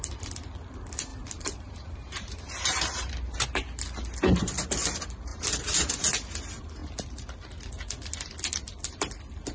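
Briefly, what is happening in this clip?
Wood fire crackling, with irregular sharp pops and snaps over a low steady rumble of flames, mixed with light clinks of metal skewers being handled as chicken is threaded onto them.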